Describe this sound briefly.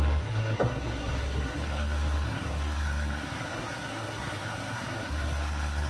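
A car engine idling steadily.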